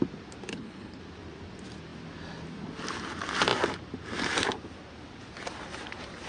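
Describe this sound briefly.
Handling noises from cables, plugs and a plastic toolbox power-station box being worked on: scattered clicks, scrapes and rustling.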